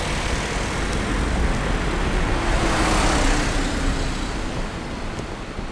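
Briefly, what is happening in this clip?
A car passing by on the road.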